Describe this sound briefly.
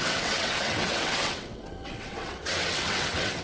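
A wet string mop swishing across a polished tile floor in two long strokes.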